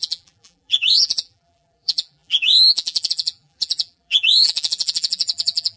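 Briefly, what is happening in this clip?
White-rumped shama singing.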